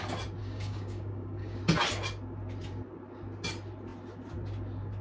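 Paper cupcake liners being handled and set into a metal muffin tray: light rustling with a couple of short clatters, the loudest about two seconds in and another near four seconds, over a low steady hum.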